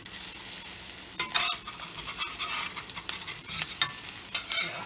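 Fried eggs sizzling steadily in hot oil and butter in a cast iron skillet, with scattered sharp pops and crackles. A metal spatula works under the eggs against the pan's iron.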